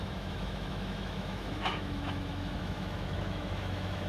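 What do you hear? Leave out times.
JCB 530-70 telehandler's diesel engine running steadily.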